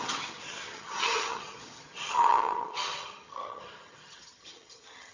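A person breathing hard: a few heavy, breathy gasps about a second apart, one with a short groan in it, fading away toward the end.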